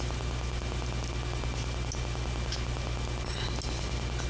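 A few faint, sharp computer mouse clicks, about five scattered through, over a steady low electrical hum on the recording.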